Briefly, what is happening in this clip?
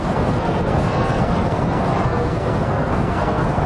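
Steady motorway traffic noise: lorries and cars passing at speed, their tyres and engines blending into one continuous sound, with wind buffeting the microphone.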